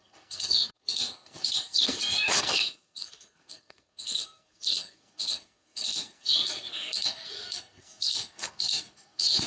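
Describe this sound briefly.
Ducklings peeping.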